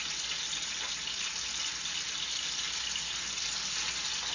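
Meat strips sizzling in a hot skillet: a steady frying hiss with fine crackles.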